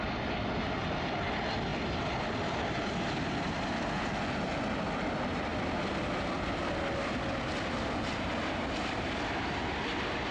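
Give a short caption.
Boeing 747-8F's four GEnx turbofan engines rumbling steadily as the jet lands.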